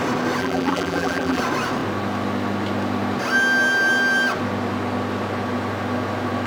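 X-Carve CNC router's stepper motors whining as the gantry moves through a dry run with nothing being cut. The whine shifts pitch about two seconds in, and a louder, higher whine lasts about a second just past the middle before it drops back.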